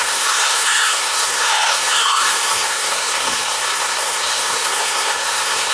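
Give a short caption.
Steady rain falling.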